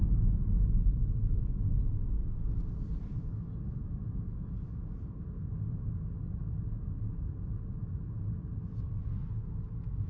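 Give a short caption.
A 2021 MINI Cooper S E Countryman plug-in hybrid driving, heard as a steady low road and drivetrain rumble with a faint even hum.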